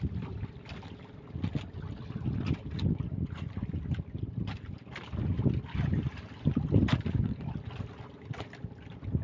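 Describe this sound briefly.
Wind buffeting the microphone aboard a wooden outrigger boat at sea, in uneven gusts, with a faint steady hum underneath and scattered small knocks.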